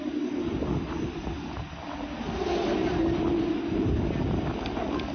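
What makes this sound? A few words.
crowd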